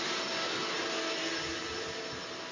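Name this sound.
electric motor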